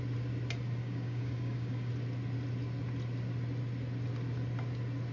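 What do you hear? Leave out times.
Pasta in tomato sauce simmering in a pot on the stove over a steady low hum, with a few faint ticks.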